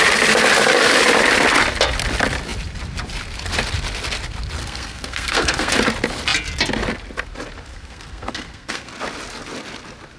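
Ice cubes poured out of a plastic bag into a hard plastic Yeti cooler. A loud clattering rush comes first, then scattered clinks and crackles as the last cubes fall and settle, fading away.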